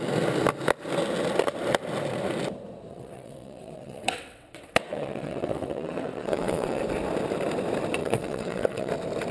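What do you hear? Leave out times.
Skateboard wheels rolling on concrete and asphalt, with sharp clacks from tail pops and board landings. The rolling stops and starts abruptly several times.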